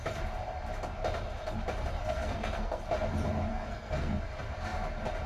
Railway wagon WC (toilet) interior